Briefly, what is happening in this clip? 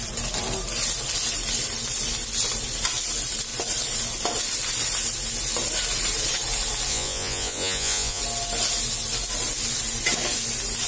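Fried brown rice with scrambled egg sizzling in an aluminium wok, stirred and scraped with a metal spoon.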